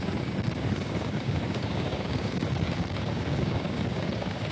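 Harley-Davidson Street Glide's V-twin engine running steadily at cruising speed, under 3,000 rpm, mixed with wind rushing over the microphone.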